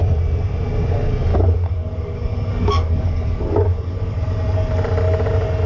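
Case IH Puma 240 tractor pulling a reversible plough through the soil, heard from on the plough frame: a loud, steady, heavy rumble with a few brief knocks and clanks from the plough working in the ground.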